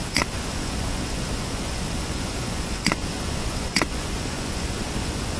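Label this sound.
computer mouse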